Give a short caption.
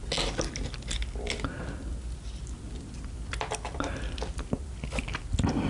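Close-miked eating sounds: crunchy bites and chewing.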